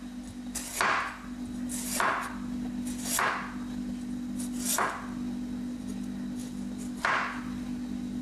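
A wide-bladed kitchen knife slicing radishes on a wooden cutting board: six sharp chops against the board, about a second apart at first, then slower.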